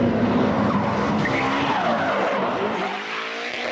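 Drift car sliding sideways: its engine is held high in the revs while the rear tyres screech and smoke. The engine note dips and climbs again about halfway through.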